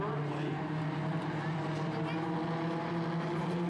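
Hornet-class dirt track race cars, small four-cylinder compacts, racing with their engines running steadily at a constant level.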